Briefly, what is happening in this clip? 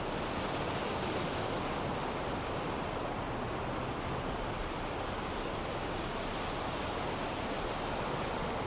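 Sea surf breaking and washing up a sandy beach.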